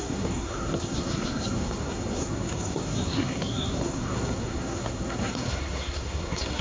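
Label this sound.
birds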